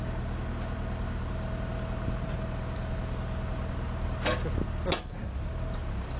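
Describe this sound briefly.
JCB 1CX backhoe loader's Perkins 404D four-cylinder diesel engine running steadily while the backhoe arm is worked, with a steady whine over the engine.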